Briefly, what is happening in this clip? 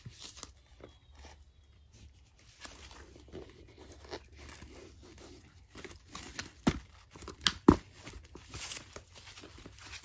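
Hands handling a Coach Mollie Bucket 22 handbag.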